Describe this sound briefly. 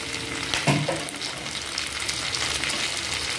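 Sliced onions, cashews and chillies sizzling in butter in a nonstick kadai, with tomato pieces stirred in by a silicone spatula.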